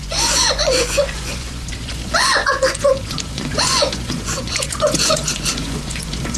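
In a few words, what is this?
rustling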